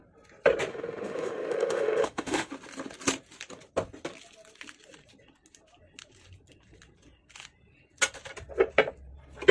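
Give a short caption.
Handling noise from a 6x9" car speaker on a stone countertop.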